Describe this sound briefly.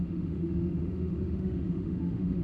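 Airbus A350-900's Rolls-Royce Trent XWB engines heard from inside the cabin.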